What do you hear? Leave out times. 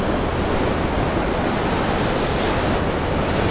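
Ocean surf washing and churning over rocks at the foot of sea cliffs: a steady rush of white water that swells and eases with the waves.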